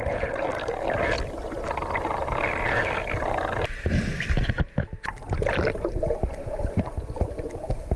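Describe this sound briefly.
Muffled underwater sound from a camera held underwater in a river: low rumbling water noise with many small clicks and knocks.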